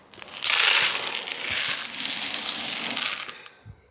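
Dry cat kibble being poured from a container into a bowl: a rattling rush of pellets that starts about a second in, is loudest at first, and tapers off near the end.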